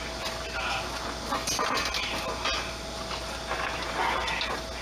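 Steel rebar clinking and clattering in a few irregular knocks as the bars are handled and set in place, the loudest about two seconds in.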